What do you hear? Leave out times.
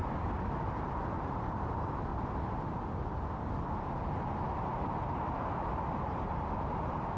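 Wind blowing steadily: a constant loud rush with a whistling tone that slowly swells and eases in strength.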